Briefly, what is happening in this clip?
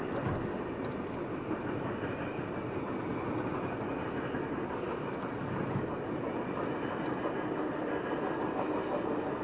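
NSW 36 class steam locomotive 3642 and its excursion carriages running steadily along the line: a continuous rumble of wheels on rail, with a few sharp clicks.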